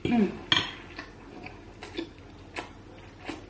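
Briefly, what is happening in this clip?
A metal fork clinking and scraping against a ceramic bowl and plate while eating.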